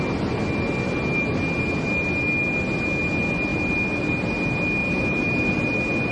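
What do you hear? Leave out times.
Steel plate induction reheating line running: steady industrial noise with a high, steady whine from the energised induction coils.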